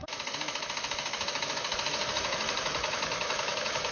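Treadle sewing machine running with a fast, steady mechanical clatter, starting about a quarter second in.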